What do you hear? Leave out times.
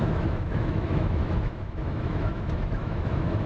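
A car driving along the road, heard from inside the cabin: a steady low rumble of road noise.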